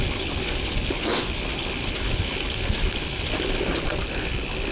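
Bicycle tyres rolling over a dry dirt forest trail, with a steady low rumble of wind and ride noise on the microphone and a couple of sharp clicks from the bike on the rough ground.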